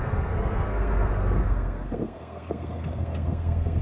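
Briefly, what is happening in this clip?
Chevrolet C7 Corvette Grand Sport's 6.2-litre LT1 V8 heard at the tailpipes through its stock NPP dual-mode exhaust while driving, in several short spliced runs. The engine pitch rises as the car accelerates and falls as it lets off.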